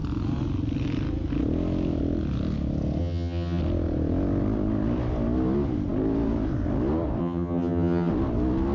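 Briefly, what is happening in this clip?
450 cc motocross bike engine running hard under race load, its pitch rising and falling over and over as the rider opens and closes the throttle and shifts, with clattering from the bike over the track.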